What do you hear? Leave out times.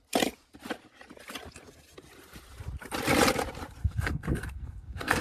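Boots crunching through snow in uneven steps, with the rustle of gloved hands and a plastic tub of die-cast toy cars being handled.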